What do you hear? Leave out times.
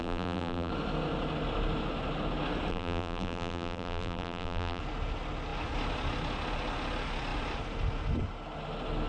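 Heavy rotator tow truck's diesel engine running steadily while it powers the winches lifting a pickup off the embankment.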